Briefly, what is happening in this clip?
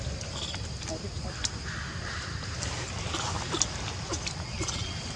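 Macaques moving and foraging among fruit peels: scattered small clicks and rustles with a few brief, soft calls, over a steady high background tone and low rumble.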